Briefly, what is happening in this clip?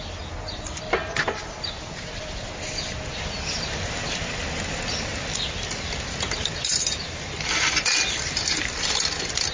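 E-bike chain clinking and rattling as it is handled loose after its quick link has been opened, in scattered sharp metal clinks, with a few louder clusters.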